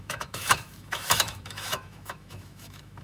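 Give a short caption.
Aluminium rod clicking and rattling as it is wiggled through the holes in the legs of a roll-up aluminium camping table.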